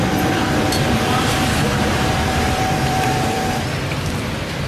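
Steady low rumbling background noise, with a faint steady tone that stops about four seconds in.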